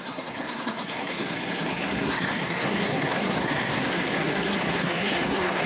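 Two toy trains running on plastic track: a steady whirring of small motors and gears with a fine rapid clatter of wheels, growing louder as they approach and pass close by, loudest about five and a half seconds in.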